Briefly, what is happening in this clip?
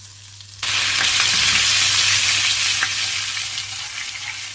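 Butter sizzling in a hot nonstick frying pan, the hiss growing as it melts and foams, with a few light knocks of a wooden spoon.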